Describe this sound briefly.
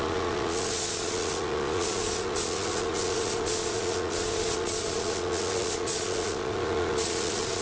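Air spray gun hissing as primer is sprayed, cutting in and out in short bursts as the trigger is pulled and released.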